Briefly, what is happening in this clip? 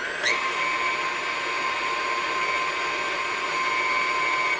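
KitchenAid stand mixer motor running with the dough hook turning through dry flour, sugar and salt, a steady whine.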